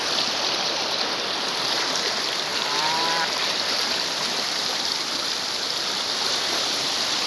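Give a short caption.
Fast-flowing river water rushing steadily and loudly, churning around people wading chest-deep in the current.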